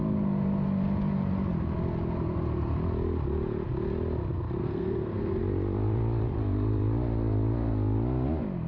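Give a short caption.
Dirt bike engine heard from on board, revving up and backing off over and over, its pitch climbing and dropping with throttle and gear changes as it is ridden around a motocross track.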